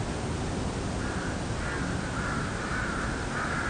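A crow cawing, a run of about five short calls starting about a second in, over a steady low background rumble.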